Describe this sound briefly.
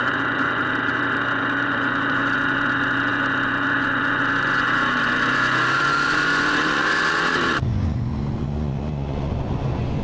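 Motorcycle engine running on the move, its revs rising and falling, with a steady rush of wind on the microphone.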